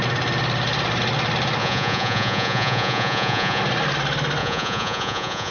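Loud, steady engine-like mechanical rumble, with a tone that glides downward about two-thirds of the way through.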